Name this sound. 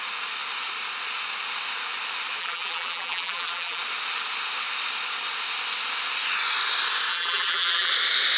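firework fountain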